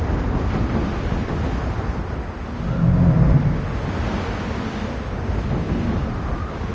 Ambiance Wind Strong Warehouse Loop
Loop - Strong wind into a Warehouse (metal rattles & movements)
Gears: Zoom H5 - Rode NT4 (designed sounds)
ambiance, ambiant, ambient, atmosphere, background, background-sound, blowing, gust, house, howling, loop, metal, metallic, storm, strong, warehouse, white-noise, wind, windy